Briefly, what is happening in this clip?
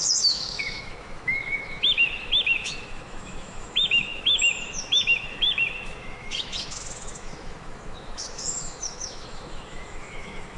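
Songbirds singing and chirping.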